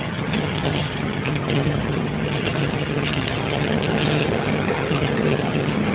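Insects droning steadily at a high pitch over an even, low rumble of outdoor noise, with a few faint ticks.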